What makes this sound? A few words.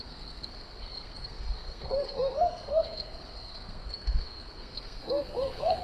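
owl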